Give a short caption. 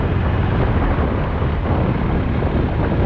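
Wind buffeting the GoPro's microphone on a moving ride, a steady rushing noise over a low, even rumble.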